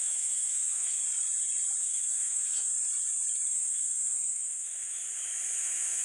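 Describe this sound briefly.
Steady, loud, high-pitched hiss of outdoor ambience with no speech.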